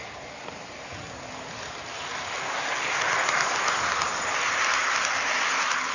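HO-scale model freight train, an EF81 electric locomotive pulling Koki 50000 container flat cars on KATO Unitrack, rolling past close by. Its wheels make a hissing rolling noise with fine ticks over the rail joints, growing louder about two seconds in and fading near the end.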